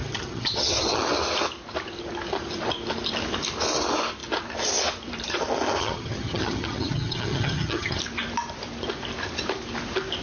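Eating sounds from a bulgogi hotpot meal: noodles and broth slurped several times, among chewing and many light clicks of spoons and chopsticks on bowls, with a brief low thump about seven seconds in.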